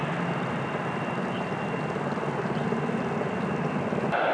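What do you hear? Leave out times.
Kaman K-MAX K-1200 intermeshing-rotor helicopter, with a single turboshaft engine, running steadily under power while lifting a sling load of logs on a long line. The rotor noise carries a steady high whine.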